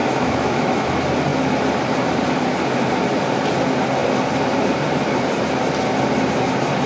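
Steady, even rushing hum of an electric fan running in the room.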